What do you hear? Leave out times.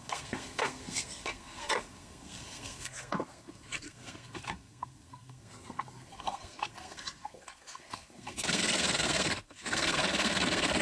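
Hand tools working wood: light scratches and clicks as a knife scores veneer along a steel rule.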